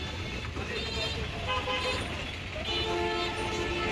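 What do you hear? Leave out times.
Busy street traffic with engines running and vehicle horns honking.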